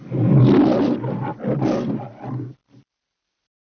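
The Metro-Goldwyn-Mayer logo lion roaring, in three surges over about two and a half seconds, with a brief faint last breath just after.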